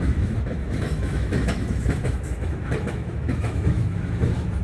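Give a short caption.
Freight train of open-top hopper and gondola cars rolling past, a steady rumble with scattered clacks of wheels over rail joints.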